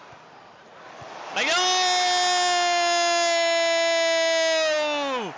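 Stadium crowd noise, then a TV commentator's goal call: about one and a half seconds in he starts a loud shout of "Đánh đầu!" ("header!") and holds it on one pitch for nearly four seconds, letting it drop off just before the end.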